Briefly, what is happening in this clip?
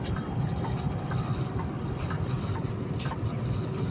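Semi-truck's diesel engine and road noise running steadily inside the cab at highway speed.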